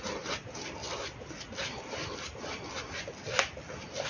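Shaving brush swishing lather over stubble on a face, faint and rhythmic at about two or three strokes a second, with one louder stroke near the end.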